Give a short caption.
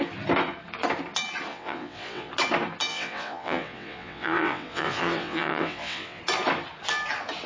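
Metal spatula scraping and knocking against a metal kadai while stirring thick chicken curry.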